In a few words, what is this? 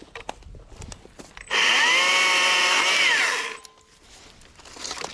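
chainsaw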